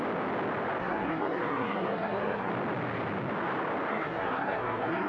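Redstone rocket engine at liftoff: a loud, steady rushing noise that keeps an even level throughout.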